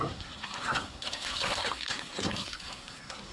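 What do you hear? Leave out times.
Small waves lapping and slapping against the hull of an aluminium dinghy, a run of irregular knocks, some louder than others.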